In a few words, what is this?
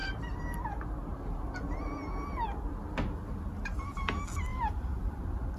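cat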